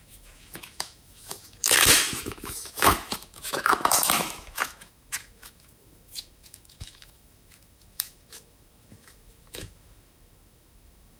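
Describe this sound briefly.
Hands handling slime-making supplies on a tray: scattered small clicks and taps of plastic pens and caps.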